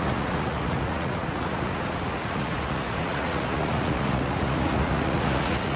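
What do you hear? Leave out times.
Sea waves breaking and washing over a rocky shore.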